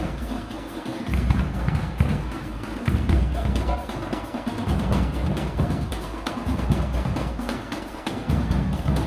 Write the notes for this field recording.
Parade on the island with marching bands. Recorded with binaural Soundman mics and Sony PCM-D100.